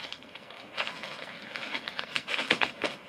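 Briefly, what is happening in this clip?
Plastic packaging crinkling and rustling as it is handled.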